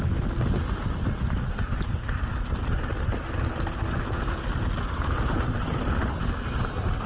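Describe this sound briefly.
Mountain bike riding over rough, stony trail: tyres crunching on loose rocks and the bike rattling, with scattered sharp clicks, under a steady rumble of wind buffeting the on-bike camera microphone.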